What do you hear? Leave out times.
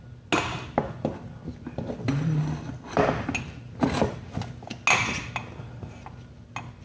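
Irregular metal clinks, knocks and rattles of a mountain bike's fork and front wheel being handled and fitted back into the frame.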